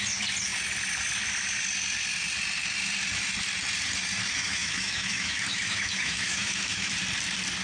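Motorized toy Thomas the Tank Engine running along plastic track, pulling a line of eight toy cars: a steady small-motor whir with rattling and scattered clicks from the wheels and cars on the track.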